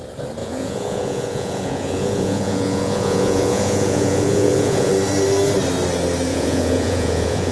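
A John Deere skid steer's diesel engine running hard, powering a MUSKOX bidirectional snowblower attachment as it clears snow. The engine note swells in the first couple of seconds, then holds steady, shifting slightly in pitch past the middle.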